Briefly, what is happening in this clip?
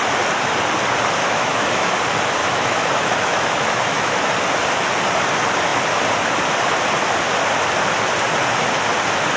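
Rushing water of a rocky stream and waterfall cascading over boulders, a steady hiss that grows louder as the waterfall is approached.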